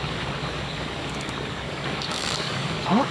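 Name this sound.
wind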